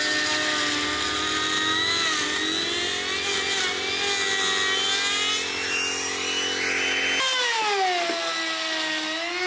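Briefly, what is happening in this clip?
Handheld electric trim router running and cutting into wooden slats, its motor whine sagging in pitch as the bit takes load and climbing back as it eases off, several times over.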